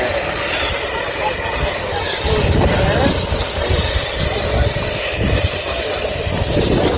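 Outdoor drag-strip staging-lane background: low uneven rumble from wind on the microphone and distant car engines, with faint voices of people nearby.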